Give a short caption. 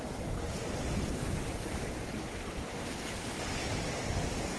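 Small surf washing steadily onto a sandy beach, with wind buffeting the microphone as a gusty low rumble.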